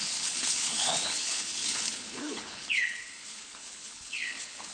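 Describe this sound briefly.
Forest ambience.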